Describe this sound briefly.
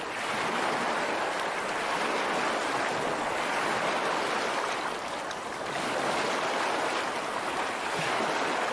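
Ocean surf.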